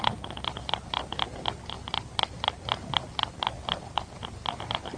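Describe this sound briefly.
Spinning reel being cranked to retrieve a lure.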